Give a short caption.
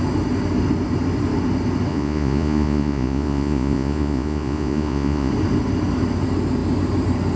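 Cabin noise of a Bombardier Dash 8 Q400 turboprop airliner in flight: a loud, steady, deep drone of propellers and engines that does not change.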